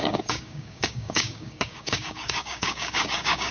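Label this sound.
chopping and grating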